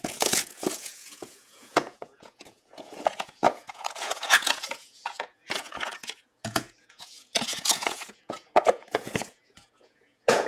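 Plastic shrink wrap on a trading card box being picked at, torn and crumpled in irregular bursts of crinkling, with short pauses between.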